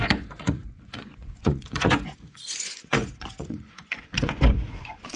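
Keys jangling, with irregular metallic clicks and knocks as a lock and door are handled.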